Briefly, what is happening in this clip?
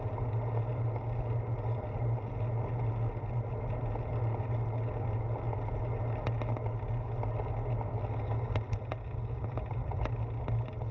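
Steady low rumble of a bicycle rolling over pavement, picked up through a handlebar-mounted GoPro Hero 4 as road vibration and wind noise, with scattered small knocks from bumps.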